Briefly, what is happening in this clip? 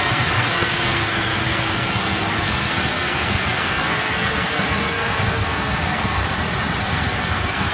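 Steady rush of air around the canopy of an Arcus M glider in flight, with the variometer's continuous tone slowly rising and falling in pitch as the lift changes.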